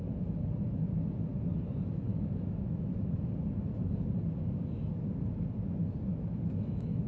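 Steady low rumble of engine and airflow noise inside an Airbus A320's passenger cabin while the airliner descends on approach.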